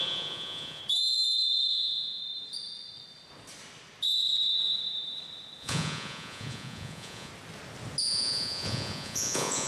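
Three long, shrill referee's whistle blasts ringing through a large hall. After them, about five and a half seconds in, a basketball bounces on the court with short high sneaker squeaks.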